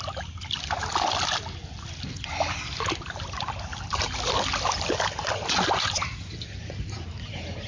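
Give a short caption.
Splashing and sloshing in shallow muddy water from wading and grabbing carp by hand: irregular splashes.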